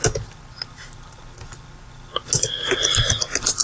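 Computer keyboard typing, faint: a single keystroke, a pause, then a quick run of keystrokes in the second half.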